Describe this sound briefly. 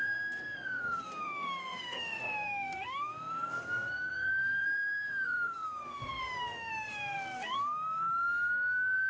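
Emergency wail siren sounding, its pitch jumping up, climbing slowly to a peak.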